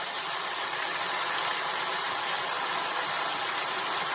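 Hot ghee frying and sizzling with a steady hiss as ghevar batter is poured into it in a thin stream.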